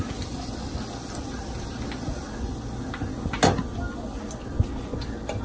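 Light clicks and taps of a metal spoon and wire spider skimmer against the kadai as deep-fried cauliflower florets are lifted out of the hot oil, over a faint steady hiss. One sharper clink comes about three and a half seconds in.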